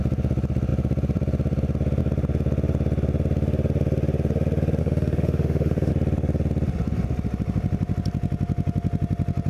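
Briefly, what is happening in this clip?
Kawasaki Ninja 650R's parallel-twin engine running at low road speed, its note dipping and rising gently a few times.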